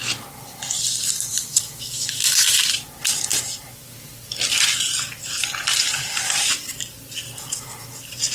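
35mm film negative strips and plastic negative sleeves handled on a sheet of paper: bursts of crinkly rustling, loudest as a run of sharp crackles about two and a half to three and a half seconds in.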